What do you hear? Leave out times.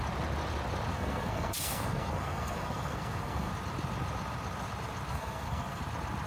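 International 7400 dump truck's diesel engine idling steadily while its hydraulics work the snowplow and dump bed.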